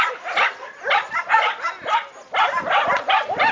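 A dog vocalising in a rapid string of short, pitched barks and whines, about two a second.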